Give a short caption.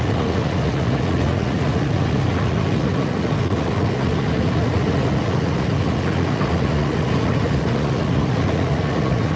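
Indesit IDC8T3 8 kg condenser tumble dryer running mid-cycle with a steady low motor hum.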